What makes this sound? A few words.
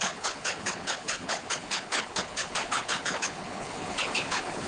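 hammer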